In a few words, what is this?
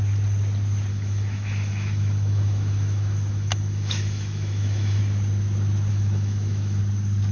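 motor hum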